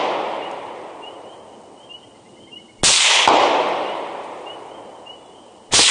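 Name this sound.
rifle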